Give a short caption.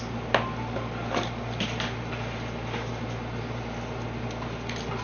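Scattered light clicks and handling noises.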